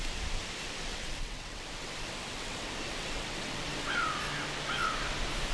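Strong wind rushing through the forest trees and buffeting the microphone with a low rumble.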